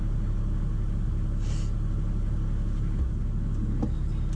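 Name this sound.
car engine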